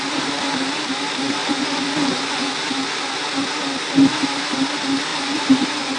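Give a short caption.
Two countertop blenders, a VAVA and a Ninja, running together at full speed on a seven-minute soup blend: a steady motor noise with an unevenly pulsing hum and a few light knocks.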